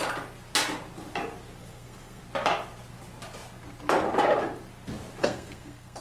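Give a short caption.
Dishes and metal utensils clattering at a café's espresso bar: about seven separate knocks and clinks, over a steady low hum.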